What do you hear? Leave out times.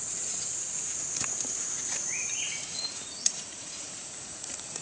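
Steady high-pitched insect drone that steps up and down in pitch a few times.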